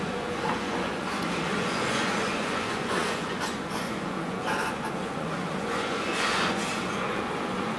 Soundscapes > Urban
Splott - Light Industrial Sounds Men Shouting Metal Clanging - Seawall Road
splott, wales, fieldrecording